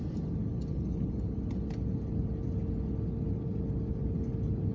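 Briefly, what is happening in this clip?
Jet airliner cabin noise during landing: a steady rumble of airflow and engines on the approach.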